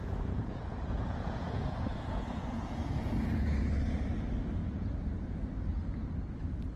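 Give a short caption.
Street traffic noise with a steady rumble.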